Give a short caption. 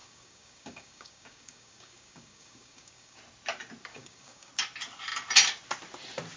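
Scattered light clicks and taps of small metal parts and tools being handled at a workbench.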